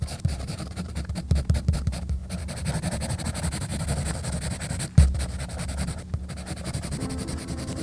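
Pencil scratching and rubbing on sketch paper in quick short strokes while shading a drawing, with one dull thump on the drawing surface about five seconds in.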